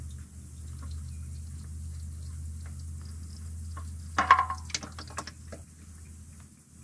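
Engine oil dripping and trickling from a car's oil pan into a plastic drain pan. About four and a half seconds in comes a sharp metallic clink with a short ring, then a few small clicks, as a tool is handled at the pan.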